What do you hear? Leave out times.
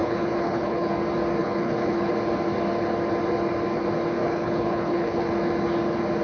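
A steady hum holding several fixed tones over a faint hiss, unchanging throughout.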